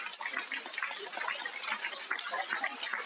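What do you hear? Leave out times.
Audience applause.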